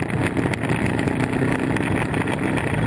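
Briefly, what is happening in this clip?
Motorcycle engine, the Yamaha VMAX 1700's V4, running under way, its note rising and falling with the throttle through the bends, under a steady rush of wind and road noise.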